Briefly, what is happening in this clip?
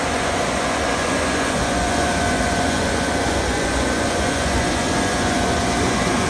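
EUROVAC 20 hp central vacuum dust collection system running, a loud steady rush of air and blower noise.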